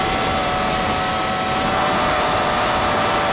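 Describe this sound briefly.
Quadcopter's electric motors and propellers whining steadily in flight, heard from the camera on the craft, over a rush of air noise.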